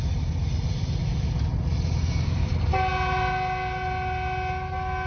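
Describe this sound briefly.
GE U20 diesel-electric locomotive's engine chugging loudly, heard from the loco's side walkway.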